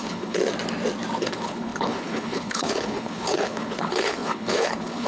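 Takis rolled tortilla chips being bitten and chewed: a string of irregular crunches, roughly two a second.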